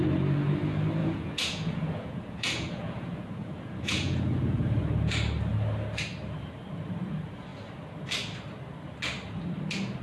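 Grooming scissors snipping through a dog's leg hair: about eight sharp snips, irregularly spaced roughly a second apart.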